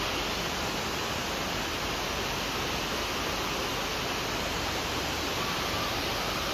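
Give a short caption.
Steady rush of water pouring over the dam and the rocks below it.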